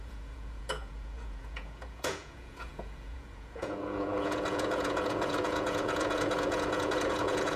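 Pfaff electric sewing machine stitching through fabric, a steady run of rapid needle strokes that starts about three and a half seconds in and stops shortly before the end. Before it come a couple of sharp clicks, the second the loudest sound.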